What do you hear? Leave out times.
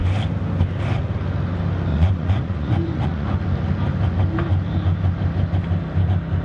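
Pro Stock pulling tractor's turbocharged diesel engine running at a steady low speed, a deep rumble that wavers slightly in level.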